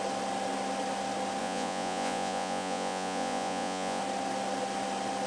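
A steady hum with a few fixed tones, unchanging throughout.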